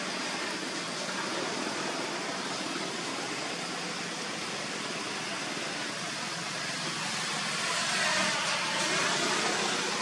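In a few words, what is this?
background noise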